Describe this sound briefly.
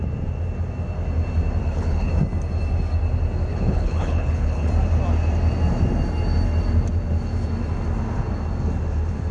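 Two Victorian C-class EMD diesel-electric locomotives hauling a passenger train into the station.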